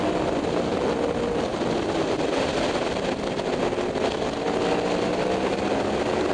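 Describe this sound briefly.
Honda CBR600F3's inline-four engine running under way, its pitch rising and falling with the throttle through a run of bends, over a steady rush of wind.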